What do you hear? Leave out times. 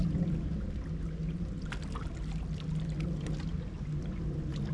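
The low engine drone of a passing boat, its pitch slowly falling over the whole stretch, over a steady low rumble, with water lapping and splashing now and then.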